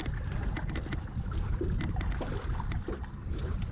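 Water lapping and trickling against a small boat's hull over a low, steady rumble, with scattered light clicks and taps throughout.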